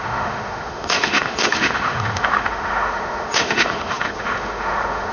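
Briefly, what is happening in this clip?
Smith & Wesson M&P15-22 semi-automatic rifle firing .22 Long Rifle rounds: four single shots.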